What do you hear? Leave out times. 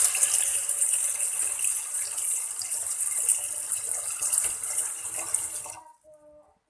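Tap water pouring into a rice cooker's inner pot over uncooked rice.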